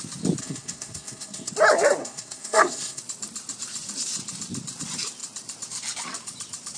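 A dog barks twice, about one and a half seconds in and again a second later, over the hiss of a lawn sprinkler spraying with a fast, even ticking rhythm.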